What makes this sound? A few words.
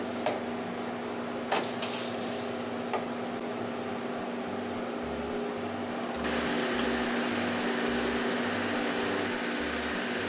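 freeze dryer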